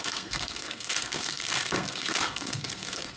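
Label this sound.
card pack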